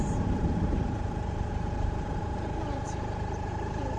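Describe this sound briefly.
A Honda Activa scooter's engine idling steadily, a low rumble under a constant whine that creeps slightly up in pitch.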